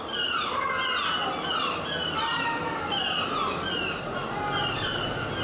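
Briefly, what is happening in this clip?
A flock of gulls calling: many short, downward-slurred cries overlapping one another.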